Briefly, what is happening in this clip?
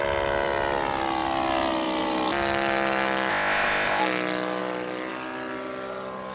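RC Spacewalker model floatplane's engine and propeller droning in flight, the pitch sliding up and down as it manoeuvres and passes.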